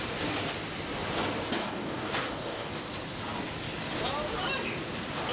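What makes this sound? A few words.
freight train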